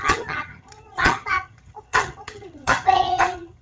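Young children clapping their hands about once a second while chanting in high voices, with one long held note near the end.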